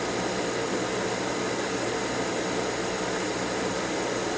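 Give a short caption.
Steady whir of a small electric motor running on the repair bench, a constant hum that does not change.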